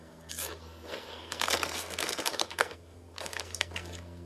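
Crunching on a peanut-flavoured snack chip while the plastic snack bag crinkles as it is handled, in irregular bursts.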